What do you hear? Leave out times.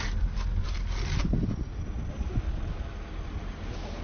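A heavy machine's engine running steadily.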